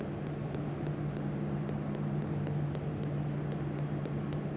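Small cheese hammer tapping rapidly across the rind of a ripened Bergkäse wheel, about three to four light taps a second, over a steady low hum. The cheesemaker is listening for a dull sound, the sign of holes (eyes) inside the cheese.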